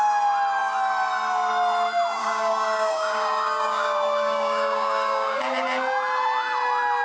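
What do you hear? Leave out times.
Several fire truck sirens sounding at once, overlapping slow rising and falling wails with fast repeated yelps, over a few long steady tones.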